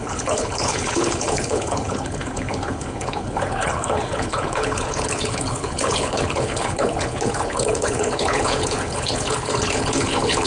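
Chicken stock poured in a continuous stream from a cardboard carton into a large stockpot of thick gumbo base, splashing steadily into the liquid.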